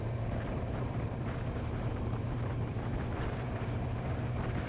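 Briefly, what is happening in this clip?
Motorcycle engine running steadily at cruising speed, a constant low drone with the rush of wind and road noise over it.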